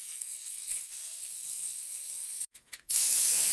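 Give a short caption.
Paint being sprayed onto a steel frame.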